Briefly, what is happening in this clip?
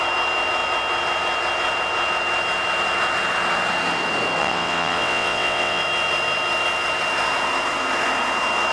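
EMD SD70MAC diesel locomotive standing still with its 16-cylinder two-stroke engine idling steadily.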